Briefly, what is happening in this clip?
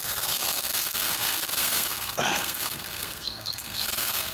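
Dry fallen leaves rustling and crunching under shuffling footsteps.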